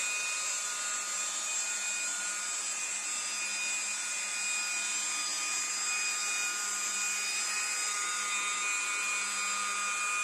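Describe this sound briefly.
Makita rotary polisher cutting hard polish into car paint to take out scratches.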